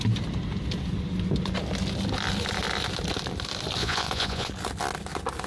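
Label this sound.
plastic wrap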